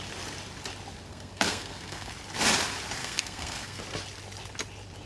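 A hatchet chopping at branches: a sharp hit about one and a half seconds in and a louder crunch with rustling leaves a second later, among lighter snaps and rustles of twigs and undergrowth.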